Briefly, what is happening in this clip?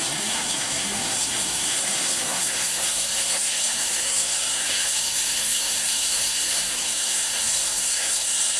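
Saddle-tank steam locomotive hissing steam steadily as it moves off with its wagons, with no distinct exhaust beat.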